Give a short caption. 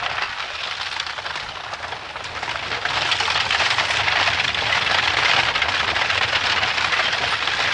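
Horse-drawn coach rolling along a gravel track, a steady crunching and rattling of wheels on stones that grows louder as it comes closer.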